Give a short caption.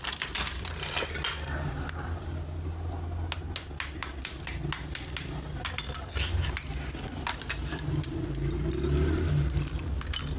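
Small hammer tapping and cracking layered slabs of roasted multani mitti (fuller's earth clay).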